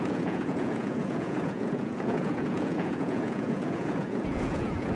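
Thousands of rubber super balls bouncing down a steep paved street, a dense continuous clatter of small hits like a passing train. Wind rumbles on the microphone near the end.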